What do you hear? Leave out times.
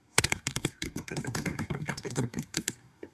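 Typing on a computer keyboard: rapid key clicks in several bursts separated by brief pauses.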